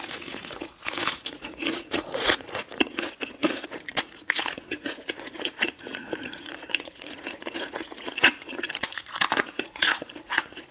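Close-miked biting and chewing of a crispy fried chicken tender from Raising Cane's, with dense, irregular crunches of the fried breading.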